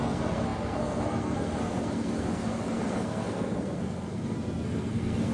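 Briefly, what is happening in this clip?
Steady drone of airship engines, a hum of several low tones under a wash of wind noise.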